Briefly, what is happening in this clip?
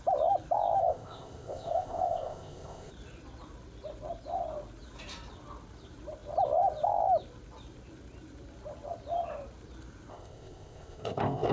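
Spotted dove cooing.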